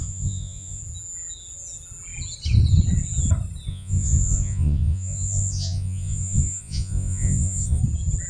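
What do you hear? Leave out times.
Birds calling at a reedy pond.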